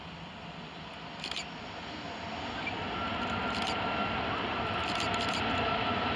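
Boeing 757 airliner landing on a wet runway: a steady rush of jet engine noise that grows louder, with a high whine coming in about three seconds in. A few light clicks sound over it.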